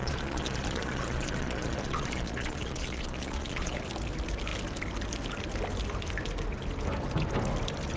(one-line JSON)
{"title": "Fountain, Nova Gorica, Slovenia - Fountain near the municipality building", "date": "2017-06-06 16:30:00", "description": "The sound of the water from the fountain near the municipality building in Nova Gorica.", "latitude": "45.96", "longitude": "13.65", "altitude": "99", "timezone": "GMT+1"}